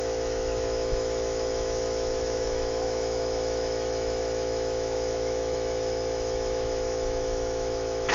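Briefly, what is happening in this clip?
A steady, unchanging hum made of several held tones.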